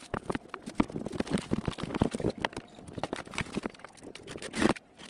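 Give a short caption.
Plastic stretch-wrap film being pulled off its roll and wound around a machine, with irregular crinkling and crackling.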